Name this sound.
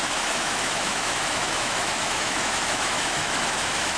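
stream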